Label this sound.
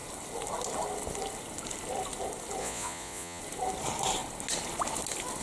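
dripping water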